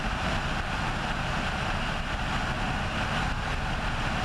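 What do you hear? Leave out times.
Helicopter in flight heard from on board: a loud, steady, unbroken engine and rotor noise.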